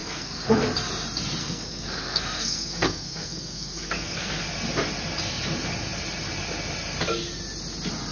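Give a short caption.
Steam hissing steadily as it escapes from the pipework of a Steelco VS6/2 steam sterilization unit.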